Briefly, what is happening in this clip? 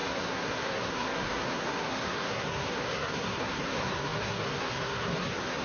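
Small waterfall: stream water pouring and splashing over a low ledge in a steady, unbroken rush.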